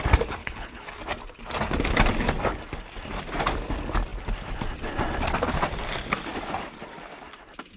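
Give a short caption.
Mountain bike riding down a rough forest trail: tyres rolling over dirt, roots and rocks, with the bike rattling and knocking on impacts and the rear hub's freewheel ticking while coasting.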